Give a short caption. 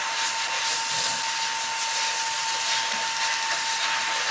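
A running electric motor gives a steady hiss with a thin constant whine.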